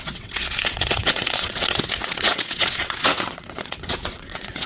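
Foil wrapper of a 2024 Topps Series 2 baseball card pack being torn open and crinkled as the stack of cards is pulled out. The crackling thins out and quietens about three and a half seconds in.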